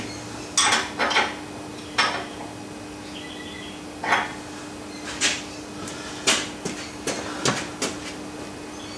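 Irregular metallic clinks and clanks of a spanner and other steel tools against the lathe's stand while the levelling adjusters are worked, about ten sharp knocks spread unevenly, over a steady faint hum.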